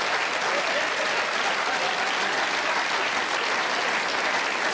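Live theatre audience applauding steadily, a round of applause after a punchline.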